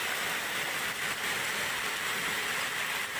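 Heavy hailstorm downpour: rain and hail falling hard on the stone street and roofs, a dense, steady hiss.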